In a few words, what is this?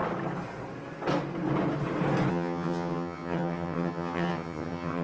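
toy excavator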